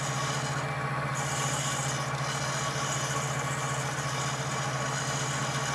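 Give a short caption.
Wood lathe's electric motor running with its step pulley spinning, while a hand-held tool is pressed against the pulley to true and clean its JB Weld repair, scraping steadily.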